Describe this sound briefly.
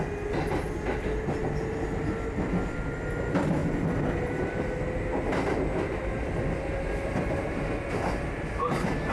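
Kintetsu 2610-series electric train car running and gathering speed, heard on board the motor car: a whine from the traction motors and gears climbs slowly in pitch over a low rumble.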